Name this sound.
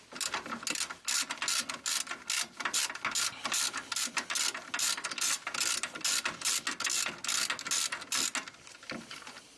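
ratchet wrench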